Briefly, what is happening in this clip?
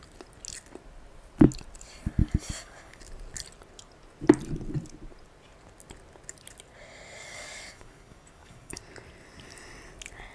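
Crisp panipuri (golgappa) shells crunching.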